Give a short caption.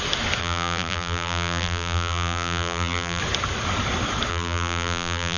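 Steady rush of shallow creek water running over rocks, with wind buffeting the microphone and a few faint scattered clicks.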